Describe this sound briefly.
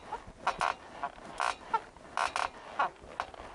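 Metal bed frame squeaking and creaking in short, irregular squeaks.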